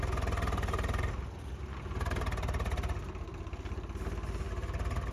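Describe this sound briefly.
Heavy diesel engines of a tractor and a truck running hard under load, trying to push the truck out of deep mud. The engine noise swells and eases, with a few abrupt changes in level.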